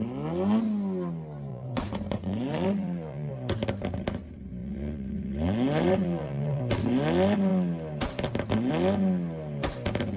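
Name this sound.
car exhaust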